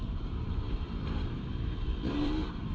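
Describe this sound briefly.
Motocross dirt bike engine heard up close from the rider's own bike, revving up and dropping back again and again as it accelerates, shifts and slows around the track.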